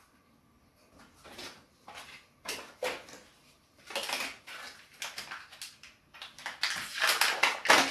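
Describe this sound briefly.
A clear plastic bag crinkling and crackling as a 3D-printer filament spool is worked out of it by hand.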